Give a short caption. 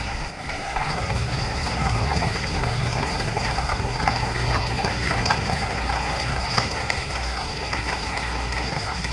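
Small tabletop waterfall fountain running: water falls steadily from a spout into a little basin and splashes and trickles into the pot below.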